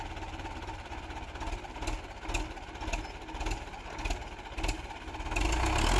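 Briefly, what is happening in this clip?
Belarus tractor's diesel engine idling.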